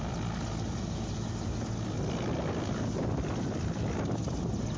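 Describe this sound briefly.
Mexican Navy military helicopter's engines and main rotor running steadily while it stands on the ground, loud and close.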